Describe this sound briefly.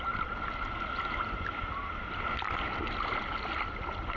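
Sea waves sloshing and splashing against a camera held at the water's surface, heard muffled.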